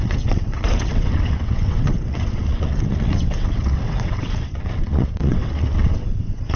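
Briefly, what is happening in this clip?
Mountain bike rolling fast down a rocky dirt trail: tyres on dirt and stones with frequent knocks and clatter from the bike over bumps, under heavy wind buffeting on the camera microphone.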